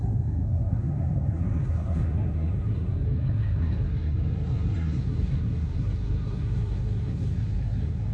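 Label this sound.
freight train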